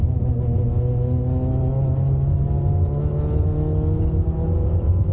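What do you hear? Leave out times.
Peugeot 106 Rallye rally car's engine heard from inside the cabin, pulling under load with its revs climbing slowly and steadily over a heavy road rumble.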